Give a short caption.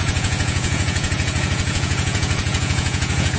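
Bandsaw mill running steadily as its blade saws through a teak log, an unbroken engine drone with a low hum under the cutting noise.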